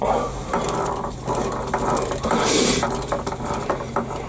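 Scattered light metallic clicks and taps as a lathe's four-jaw chuck is turned by hand and a jaw is adjusted with the chuck key, with a short rustle about halfway through.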